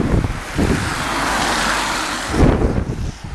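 A car passing close by, its road noise swelling and fading over about two seconds, with wind buffeting the microphone in a loud low rumble near the end.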